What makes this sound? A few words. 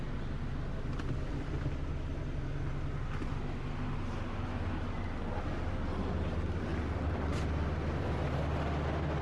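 car engine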